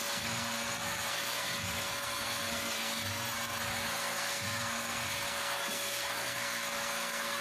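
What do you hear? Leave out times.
Canister vacuum cleaner running steadily, with a constant motor whine over a rushing hiss of air, as its floor head is pushed over wood-look flooring.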